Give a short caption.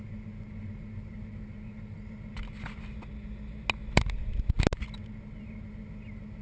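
A car engine idling steadily.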